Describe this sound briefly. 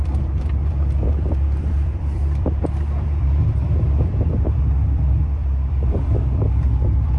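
Ford Escort Mk6 engine and road noise heard from inside the cabin while driving.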